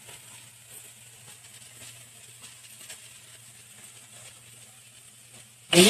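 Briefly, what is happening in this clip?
A wooden spatula stirring radish pieces in a nonstick kadai.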